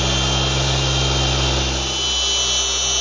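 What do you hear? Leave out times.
Cordless SPTA polisher running steadily with a motor whine while its foam pad works compound into black car paint to cut out bird-dropping etching.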